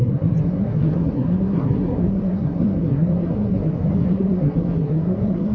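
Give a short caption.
Metro train 81-553.3 heard from inside the car as it pulls out of a station.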